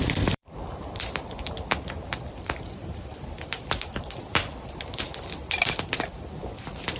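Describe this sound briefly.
Campfire crackling with scattered sharp pops.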